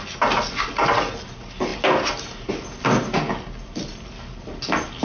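Irregular knocks and metallic jangling, about two strokes a second.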